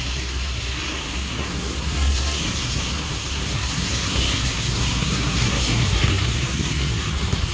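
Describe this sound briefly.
Motor scooters and cars passing on a wet, flooded road, their tyres hissing through the water over the engines' hum, with wind buffeting the microphone.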